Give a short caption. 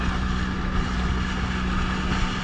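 Outboard motor of an open fibreglass boat running steadily under way, with wind on the microphone and water rushing past the hull.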